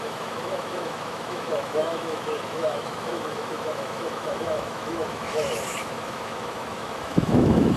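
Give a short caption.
Outdoor ambience of a rainy roadside: a steady hiss with scattered faint ticks.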